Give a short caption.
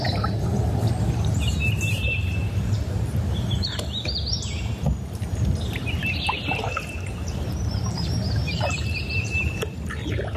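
Several birds calling again and again: short, rapid trills and quick rising-and-falling whistled phrases, over a steady low rumble.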